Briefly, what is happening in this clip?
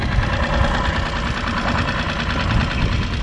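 Small outboard motor running steadily, driving an inflatable dinghy across the water.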